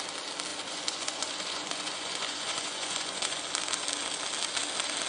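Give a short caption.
Stick-welding arc from a Prime Weld TIG 225X running on DC, crackling and sizzling steadily as a bead is laid.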